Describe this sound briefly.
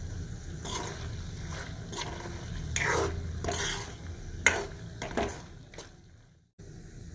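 A spoon clanking and scraping against an iron karahi as mutton is stirred in its simmering juices.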